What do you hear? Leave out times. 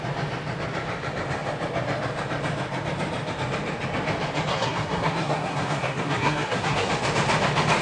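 Chime steam whistle of a narrow-gauge steam locomotive blowing two long blasts.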